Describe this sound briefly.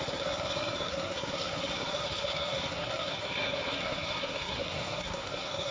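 Two-wheel hand tractor's single-cylinder diesel engine running steadily under way.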